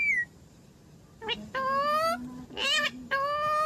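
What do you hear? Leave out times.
Indian ringneck parakeet calling in a run of short, pitched chirps and whistled notes.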